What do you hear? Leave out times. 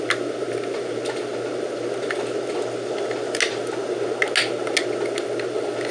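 Scattered sharp plastic clicks, about nine in all.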